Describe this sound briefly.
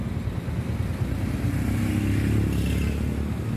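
Motorcycle engine running at low speed with a steady low rumble.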